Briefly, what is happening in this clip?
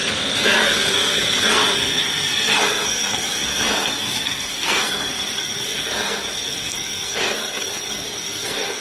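Narrow-gauge steam tank locomotive moving slowly.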